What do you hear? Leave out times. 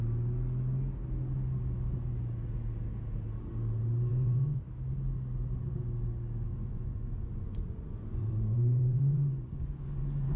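Chevrolet Camaro engine idling.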